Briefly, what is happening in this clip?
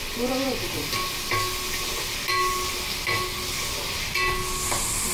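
Onions frying in hot oil in a kadai, with a steady sizzle, while a ladle stirs them and strikes the pan several times, each strike a ringing clink.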